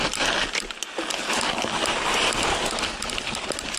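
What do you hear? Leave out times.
Mountain bike rolling down a dry dirt singletrack: tyres crunching over loose dirt and the bike rattling over bumps, with frequent sharp ticks.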